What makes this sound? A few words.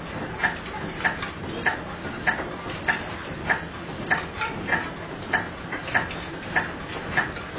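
plan sifter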